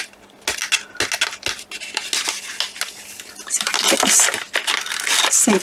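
Paper wrapping crinkling and crackling as a parcel is unwrapped by hand, in many short sharp crackles, with a louder burst of rustling about four seconds in.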